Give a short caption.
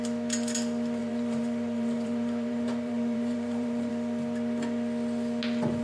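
Steady machine hum from the lathe.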